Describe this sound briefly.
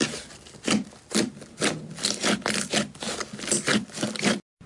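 Fingers pressing and poking thick slime.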